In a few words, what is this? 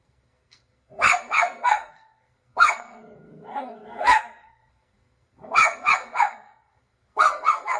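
dog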